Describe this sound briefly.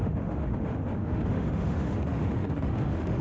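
Loud, steady wind rumble buffeting the microphone, with a low vehicle-like drone underneath.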